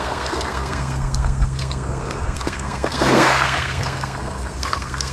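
Small waves lapping on a pebble shore, with one louder wash of water about three seconds in, over scattered light clicks of pebbles.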